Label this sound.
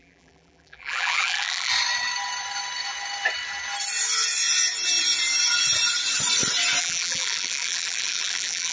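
circular saw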